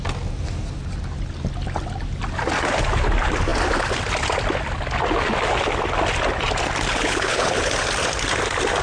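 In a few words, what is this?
water pouring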